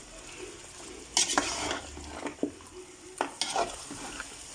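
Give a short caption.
A spoon stirring raw chicken pieces through a thick curry masala in a large metal pot.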